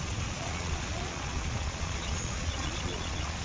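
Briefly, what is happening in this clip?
Steady rushing outdoor background noise.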